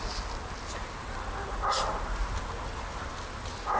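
Central Asian Shepherd (alabai) puppies, ten weeks old, giving two short, faint yips about two seconds apart, the first about halfway through and the second near the end.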